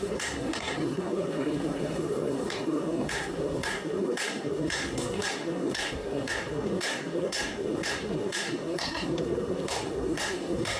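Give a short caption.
Hand hammer striking a red-hot rebar knife blade on an anvil, drawing out and shaping the hot steel.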